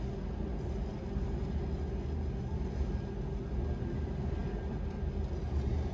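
A train running: a steady low rumble with a constant hum.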